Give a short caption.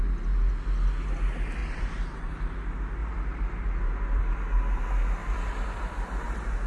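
Roadside traffic noise.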